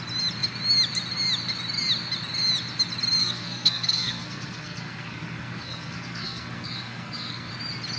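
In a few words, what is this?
birds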